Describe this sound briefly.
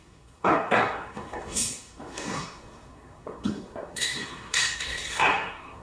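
Metal screw lid being worked off a glass mason jar.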